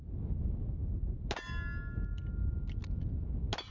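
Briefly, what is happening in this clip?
Handgun fired in quick strings at steel targets.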